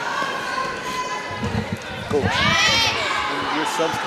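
Basketball game sounds on a gym's hardwood court: a ball dribbling as a quick run of low thuds about halfway through, then sneakers squeaking in short chirps that rise and fall.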